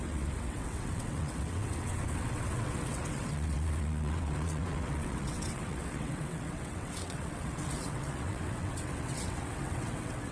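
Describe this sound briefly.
Steady background rumble of a working fish shop, with scattered clicks and knocks as trout are handled and cut.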